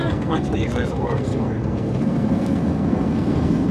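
A van's engine and tyres giving a steady low rumble, heard from inside the cabin while it drives along a road.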